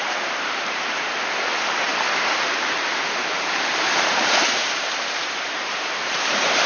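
Sea waves washing onto the beach, the wash swelling about halfway through and again a little later.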